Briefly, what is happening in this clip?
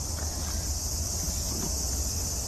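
Steady high-pitched chorus of summer insects, with a low steady rumble underneath and a few faint ticks.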